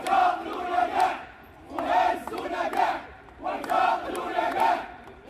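Crowd of protesting lawyers chanting a slogan in unison, three chants about a second and a half each with short pauses between.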